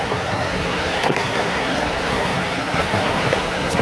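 Steady wash of sea surf and wind on an open coast, with a few footsteps on a gravel path; one step, about a third of the way in, is sharper than the rest.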